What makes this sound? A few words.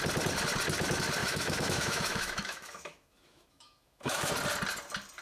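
small engine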